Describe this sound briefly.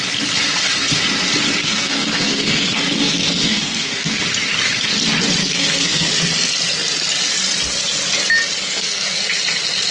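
Water running from the tap into a kitchen sink.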